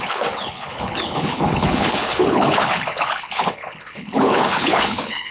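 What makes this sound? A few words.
water tub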